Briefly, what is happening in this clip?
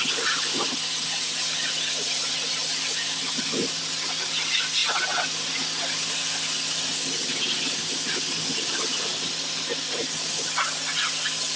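Pressure washer wand jetting water onto concrete pool-deck pavers: a steady, loud spray hiss with a faint steady hum underneath.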